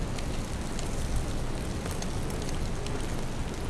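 Beaten egg sizzling in hot oil in a frying pan as an omelette cooks: a steady crackling hiss with many small pops.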